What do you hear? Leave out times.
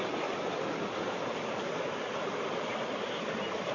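Rocky mountain stream rushing and splashing over boulders in a small cascade, a steady loud noise of water.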